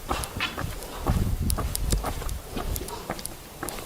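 Footsteps of a walker on a village lane: a run of irregular short clicks and taps, with a low rumble from about a second and a half to two seconds in.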